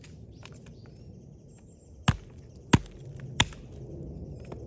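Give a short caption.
Hatchet striking into a log: sharp, loud chops in three short runs of two or three strokes.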